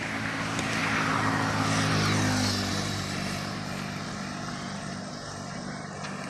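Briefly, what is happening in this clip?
A motor vehicle driving past on the road.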